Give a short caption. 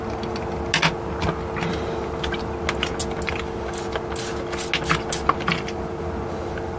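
A glass-fibre cleaning pen scratching at the pins of a small circuit board, with scattered light clicks from handling the board and tools.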